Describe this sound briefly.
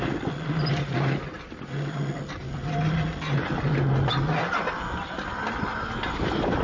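Electric bicycle riding over a sandy dirt track.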